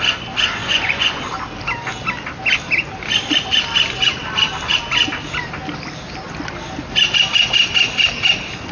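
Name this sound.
bird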